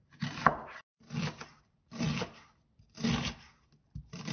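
Chef's knife slicing through a raw onion on a wooden cutting board: five unhurried cuts, about one a second.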